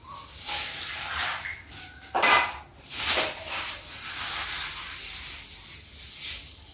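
Thin plastic bags rustling and crinkling as small bags of juice are filled and tied off by hand, with one sharp knock a little under two and a half seconds in.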